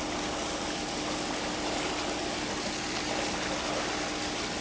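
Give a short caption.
A sailboat's engine running steadily under way, a constant hum over the hiss of water past the hull.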